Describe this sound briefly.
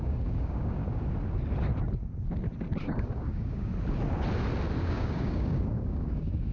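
Loud wind noise buffeting the microphone of a camera on a paraglider in flight, rising and falling unevenly in gusts.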